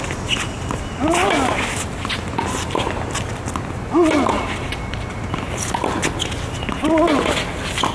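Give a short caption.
Tennis rally on a hard court: racket strings striking the ball, the ball bouncing on the court, and players' shoes moving.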